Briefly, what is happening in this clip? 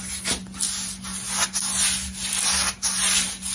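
Paintbrush strokes on the steel shell of a heating oil tank.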